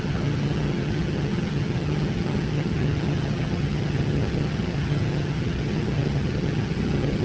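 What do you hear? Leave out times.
Running noise inside a K-set double-deck electric suburban train carriage under way: a steady rumble of wheels on the rails.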